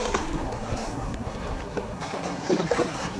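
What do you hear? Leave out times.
Water splashing and sloshing as a hooked Chinook salmon thrashes at the surface in shallow river water.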